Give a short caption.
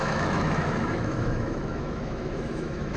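Steyr Profi 4110 CVT tractor engine running steadily at close range.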